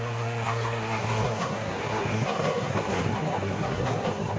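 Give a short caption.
Ohmi Railway 301F, a chopper-controlled electric train, approaching and passing.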